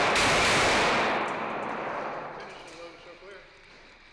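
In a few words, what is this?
pistol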